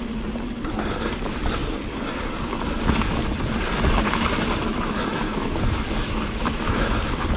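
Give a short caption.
Mountain bike running down a trail: a steady rumble of tyres and wind on the camera mic.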